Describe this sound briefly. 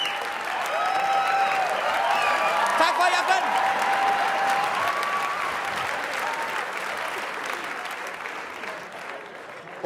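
A theatre audience applauding at length.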